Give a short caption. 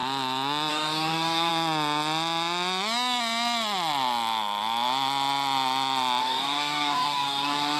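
Two 50cc two-stroke racing chainsaws run one after the other, each at full throttle cutting through a square wooden cant. The engine pitch dips and recovers several times as each saw goes in and out of its cuts.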